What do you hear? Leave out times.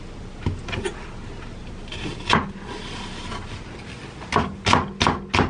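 Chef's knife chopping king oyster mushroom, green onion and onion on a wooden cutting board.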